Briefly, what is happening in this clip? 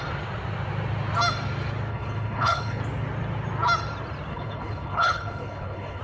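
Canada geese honking.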